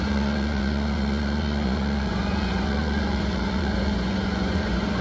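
Diesel engines of John Deere 5310 tractors running loud and steady at a constant pitch, with faint voices in the background.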